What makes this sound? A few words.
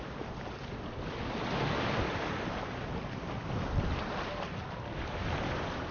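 waves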